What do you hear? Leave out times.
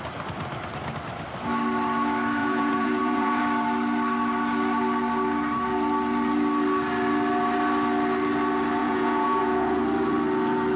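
Coal-fired miniature steam locomotive on the move, a noisy rush of exhaust with fine rail clatter.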